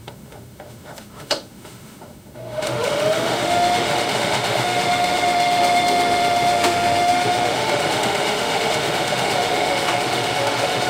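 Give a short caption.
Singer Heavy Duty HD6360M sewing machine sewing a straight stitch through heavy 1000 denier Cordura.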